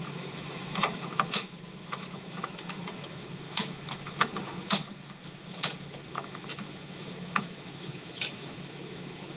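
Hard plastic building-brick parts of a toy boat model clicking and knocking as its cannon piece is handled and fitted: a handful of sharp, irregular clicks, the loudest about one and a half, four and five seconds in.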